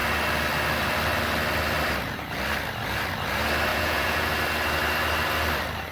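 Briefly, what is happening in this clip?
Ralli Wolf 2-26 hammer drill's brushed motor running with no bit fitted, on a newly fitted armature and carbon brushes, spinning freely.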